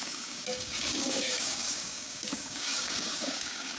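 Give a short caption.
Raw turkey pieces tipped into a pot of hot masala.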